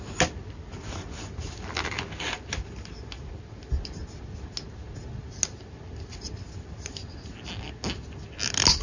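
Small plastic doll-toy pieces handled by hand: faint rustles and light ticks, with a sharp click shortly after the start and a louder plastic click near the end as the cap is pulled off a miniature toy nail-polish bottle.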